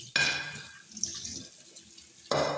Sound effects > Objects / House appliances
Dishes washing sound
A dishwash operacional sound.